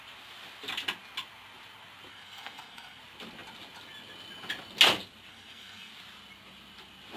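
Diesel passenger train pulling away, heard from inside the rear carriage: a steady low running hum, broken by several sharp clunks, the loudest about four and a half seconds in and another broader one near the end.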